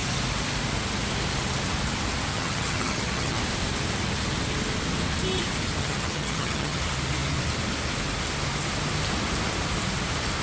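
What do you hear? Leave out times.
Heavy tropical downpour: a steady, dense hiss of rain pouring onto wet pavement and surfaces, with the low hum of vehicles idling and moving through the water underneath.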